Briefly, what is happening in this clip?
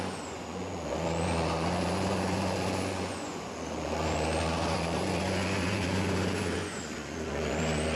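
Heavy truck diesel engine (International 9900i) heard from inside the cab, pulling through the gears.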